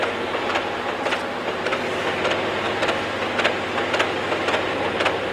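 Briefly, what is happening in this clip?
Union Pacific rotary snow plow working through deep snow, pushed by diesel locomotives: a steady engine drone with a hum of several held tones, slowly growing louder as it approaches.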